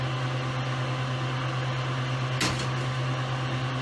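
A steady low hum, with one sharp knock or clack about two and a half seconds in.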